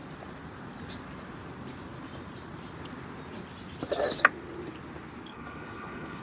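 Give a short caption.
Close-up eating sounds of cooked snails being sucked from their shells.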